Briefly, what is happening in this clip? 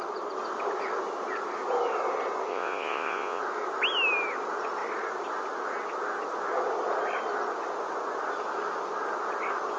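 A steady buzzing hiss runs throughout, with several short, high, falling bird chirps scattered through it.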